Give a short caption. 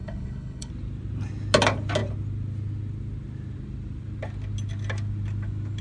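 Scattered metallic clicks and clinks of a hand tool and clamp bolts against the exhaust manifold area.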